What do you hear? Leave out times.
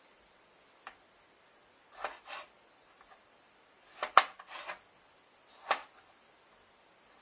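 Kitchen knife cutting a peeled potato on a plastic cutting board: irregular clusters of sharp knocks as the blade hits the board, with short pauses between.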